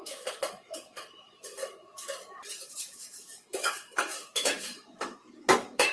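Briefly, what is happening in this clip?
A metal spoon scraping and knocking inside a stainless-steel mixer-grinder jar, clearing ground biscuit powder out into a bowl. It makes an irregular run of clinks and scrapes.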